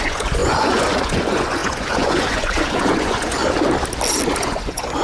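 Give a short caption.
Splashing and running river water, with irregular low bumps that are loudest late on.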